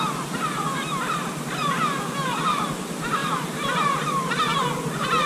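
Birds calling: many short, falling calls that repeat and overlap.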